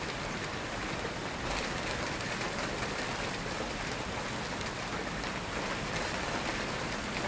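Steady rain, a soft even hiss with faint scattered drop ticks, a little heavier from about one and a half seconds in.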